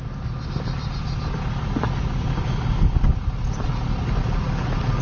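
A vehicle engine idling steadily with a low, even rumble.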